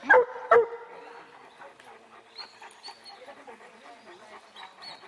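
A Polish Tatra Sheepdog barking twice in quick succession, two loud barks under half a second apart, the second trailing off briefly.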